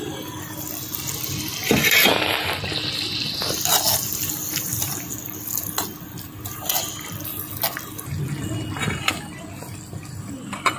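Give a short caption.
Water splashing and pouring in a metal cooking pot.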